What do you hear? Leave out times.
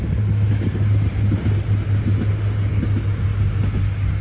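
Bombardier AGC diesel railcar (SNCF X 76500) running past.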